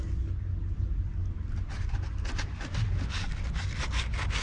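A cat rubbing its face and fur against the GoPro, a quick run of scratchy brushing noises in the second half, over a steady low wind rumble on the microphone.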